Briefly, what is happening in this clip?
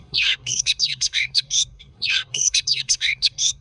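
Female oriental magpie-robin singing.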